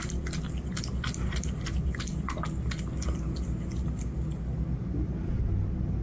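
A cat eating wet shredded food from a bowl: quick, wet chewing and lapping clicks that thin out about halfway through as it lifts its head from the bowl.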